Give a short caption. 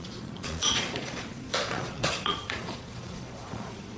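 Wooden spoon knocking and clinking against a glass bowl while stirring chopped fruit salad: a handful of irregular knocks, the two loudest with a brief glassy ring.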